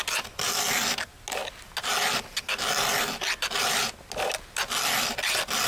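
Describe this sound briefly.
Round chainsaw file being pushed across the cutters of a Husqvarna 562 XP's saw chain, sharpening it by hand. The file strokes come one after another in a steady rhythm with brief gaps between them.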